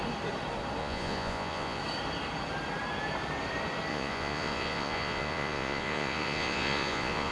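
Boeing 767-300 twin-engine jetliner on its take-off roll: steady jet engine noise, with a whine that rises in pitch about two and a half seconds in and then holds as the engines spool up.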